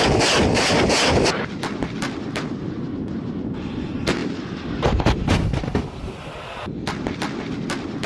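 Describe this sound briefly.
Weapons fire.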